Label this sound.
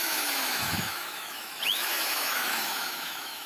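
power drill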